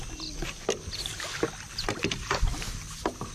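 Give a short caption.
Sounds aboard a Skeeter bass boat: a steady low rumble under many short, sharp knocks and clicks.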